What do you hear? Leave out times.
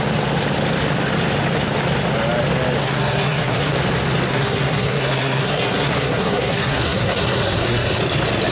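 Twin radial piston engines of a Douglas C-47 transport idling close by, a steady low drone whose pitch shifts slightly a few times.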